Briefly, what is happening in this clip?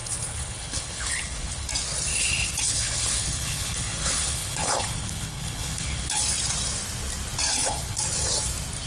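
Metal ladle stirring mushrooms in an aluminium pot, with repeated sharp clinks and scrapes against the pot over a light sizzle of frying.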